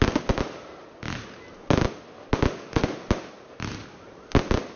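Aerial firework shells bursting overhead: a rapid, irregular series of loud, sharp bangs, some coming in quick clusters of two or three.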